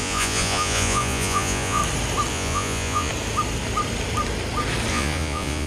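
A bird calling one short, even note over and over, about two or three times a second, with a low rumble underneath and a single sharp click about half a second in.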